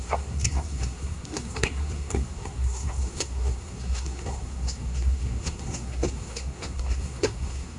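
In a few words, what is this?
chewing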